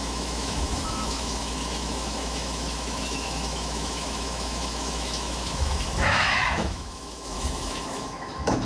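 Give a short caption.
Haas SL30 CNC lathe running a turning cycle under flood coolant: a steady rush of coolant spray with a faint steady whine from the machine.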